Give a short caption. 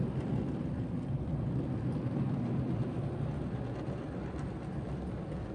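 OO gauge model trains running on the layout track: a steady rumble of wheels on rails.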